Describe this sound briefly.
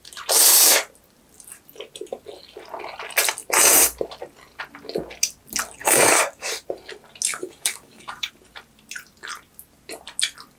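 Close-miked wet chewing of a full mouthful, with many small smacking clicks, as a person eats.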